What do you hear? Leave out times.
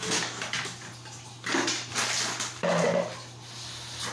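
Handling noises of a plastic packet being gripped and pulled open, crinkling in irregular bursts.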